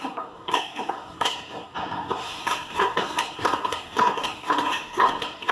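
Hammer knocking repeatedly on the end of a VW MQ200 gearbox shaft held in a press frame: a series of sharp metal knocks, about two a second.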